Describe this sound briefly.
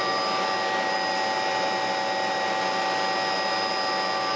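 MD 500 helicopter in cruise flight heard from inside the cabin: the Allison 250 turboshaft engine's steady whine, with several high pitched tones held level, over a loud constant rush of rotor and airframe noise.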